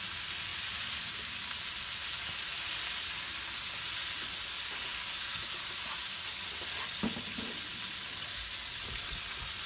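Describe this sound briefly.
Hand-pump garden sprayer misting racks of ribs on a smoker, a steady hiss that dips briefly a few times.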